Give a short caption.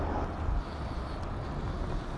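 Steady rushing noise of wind and passing road traffic picked up by a handlebar-mounted camera on a moving bicycle.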